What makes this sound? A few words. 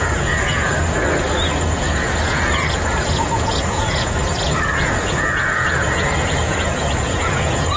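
crow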